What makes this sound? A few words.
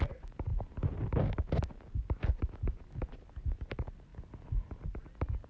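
phone typing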